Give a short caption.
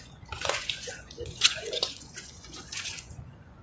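Shallow muddy water splashing and sloshing in about five short bursts, the sound of hands working in the water.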